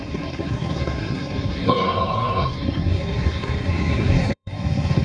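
Seawater rushing and foaming over a road, with wind buffeting the microphone; a vehicle horn sounds once, steady and under a second long, about two seconds in. The sound drops out for an instant near the end.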